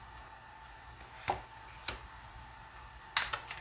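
Tarot cards being handled and a card laid onto the spread: a few faint isolated clicks, then a quick cluster of louder card snaps and taps near the end.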